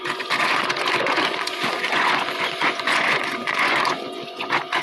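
Wet plastic bag crinkling and rustling under a hand, in irregular crackles.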